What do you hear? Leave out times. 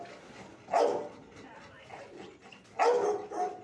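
Dogs barking in a shelter kennel.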